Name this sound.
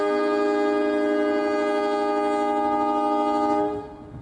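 train horn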